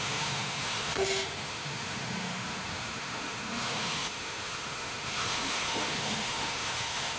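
A CO2 air rifle firing a single sharp shot about a second in, with a brief ring after it, over steady background hiss. A fainter click comes near the end.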